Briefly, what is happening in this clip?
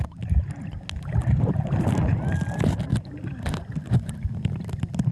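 Sea water heard through the microphone of a phone lying underwater: a muffled low rumble of moving water with frequent irregular knocks and clicks.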